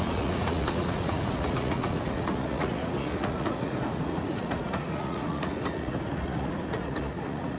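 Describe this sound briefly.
Little Puffer miniature steam train running.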